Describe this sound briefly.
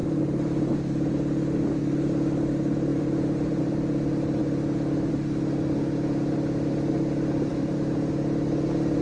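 Wake boat's engine running steadily at speed while towing a rider, a constant hum with the rush of water and wind behind it.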